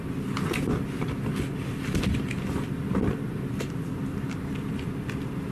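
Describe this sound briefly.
A Welsh corgi puppy chewing and mouthing a fabric toy with a rope rim: faint scattered clicks and rustles.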